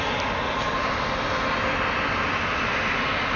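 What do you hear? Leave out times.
Steady low engine drone of a large ship moving slowly past at close range, with an even hum and no change in pitch.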